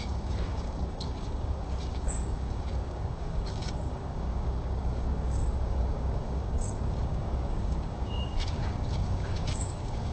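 Outdoor background of a steady low rumble, with a small bird's short high chirps four times, spread out, and a few faint clicks.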